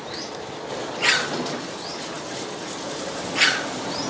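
Two short, high-pitched squeaks from a baby monkey, about two and a half seconds apart.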